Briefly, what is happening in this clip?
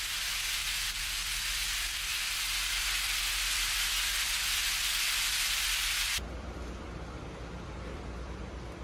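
Steady loud rushing hiss of air noise in a ferry's enclosed vehicle deck.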